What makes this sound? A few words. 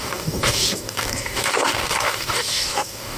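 fish splashing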